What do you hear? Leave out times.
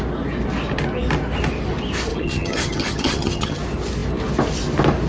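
Light, irregular knocks and clicks of household items being handled and set down, over a steady low hum.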